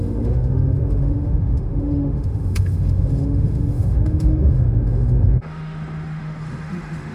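Steady low road and engine rumble inside the cabin of a moving Mercedes car. About five and a half seconds in it cuts off abruptly to a much quieter outdoor background.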